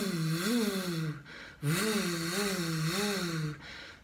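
A woman's voice buzzing a sung "vvv" in a vocal warm-up, the pitch going up and down in short turns. There are three phrases, with a quick breath in before the second and the third.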